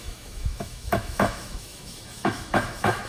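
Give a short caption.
Hand hammer knocking on a board.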